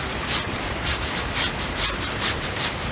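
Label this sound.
paintbrush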